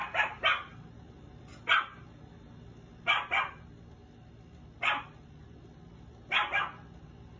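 Three-month-old Shih Tzu puppies barking at their reflection in short, sharp barks: a quick run of three, then single barks and pairs about every second and a half.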